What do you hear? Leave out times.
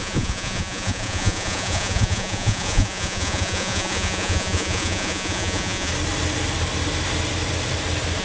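Carburetted Oldsmobile 5.0-litre V8 in a Chevrolet Caprice idling steadily, heard close from the open engine bay, with an even low beat and no revving.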